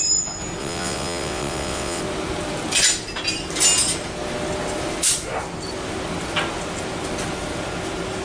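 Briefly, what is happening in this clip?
JNR Class EF81 electric locomotive moving slowly, with a steady hum from its running machinery.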